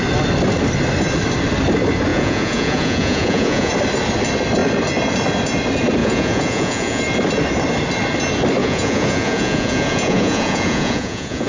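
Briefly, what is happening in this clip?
Intermodal freight train's container cars rolling past close by: a steady, loud rumble and clatter of steel wheels on the rails.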